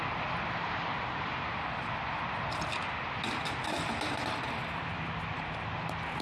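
Steady outdoor background noise, with a clatter of sharp knocks from about three seconds in: a BMX bike crashing down and rattling on the concrete skatepark bowl after a bail. One more knock comes near the end.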